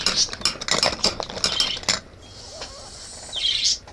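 Plastic makeup cases and compacts clicking and clinking as they are handled, a quick run of sharp clicks for about two seconds. Then a softer hiss, and a brief high-pitched sound just before the end.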